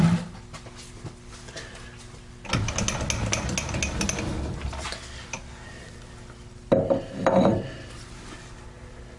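Heavy Ash & Co three-jaw lathe chuck being handled and offered up against a freshly turned steel backing plate: metal clanking and rattling, with a patch of scraping clatter in the middle and two solid knocks near the end. The chuck does not yet seat on the plate's register, which is still about a thousandth too large.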